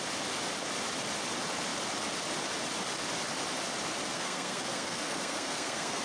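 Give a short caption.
Steady, unbroken rush of flowing water.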